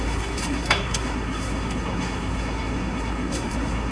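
Steady low mechanical hum, with a single light clink about a second in.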